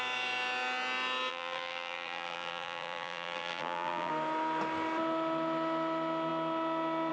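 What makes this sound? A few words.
jointer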